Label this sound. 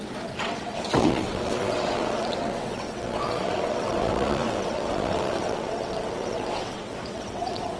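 room noise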